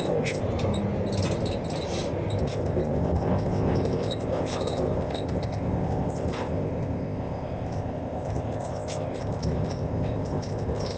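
Steady low hum inside a tram's driver's cab, with scattered small clicks and ticks throughout.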